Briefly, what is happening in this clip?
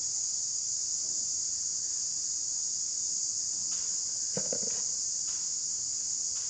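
Steady high-pitched chorus of insects, the loudest sound throughout. Faint scattered taps and clinks of hand work on the engine's aluminium timing cover sit under it.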